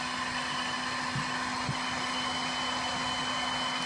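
Heat gun running continuously overhead: a steady blowing whir of its fan motor and airflow, with a constant low hum.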